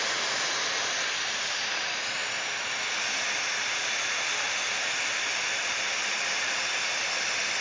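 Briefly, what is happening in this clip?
Glassblower's bench torch flame hissing steadily as borosilicate tubing is turned in it.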